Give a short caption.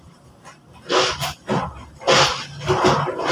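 Soapy clothes being scrubbed and squeezed by hand in a plastic basin of water.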